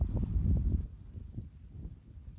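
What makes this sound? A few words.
rake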